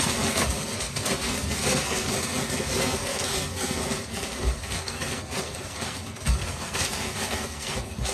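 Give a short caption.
Kitchen tap running into a stainless steel sink while bagged salad greens are rinsed, with the plastic packaging crinkling and rustling in the hands throughout.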